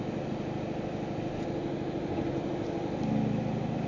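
Turbocharged Chevrolet Silverado's engine and lightning-style double-exit exhaust running steadily at road speed, heard from inside the cab. About three seconds in, the note changes and gets louder, as with a change of throttle.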